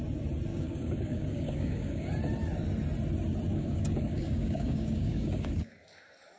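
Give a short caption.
Low, steady road noise from a car, carried on the soundtrack of a phone video of a rainy road.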